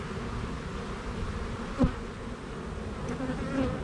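Honeybees humming around an opened hive, with one sharp knock about halfway through.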